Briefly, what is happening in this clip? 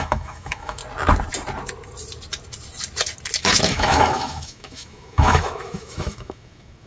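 Blue painter's tape peeled off a holster mold, and the vacuum-formed black plastic sheet handled and flexed.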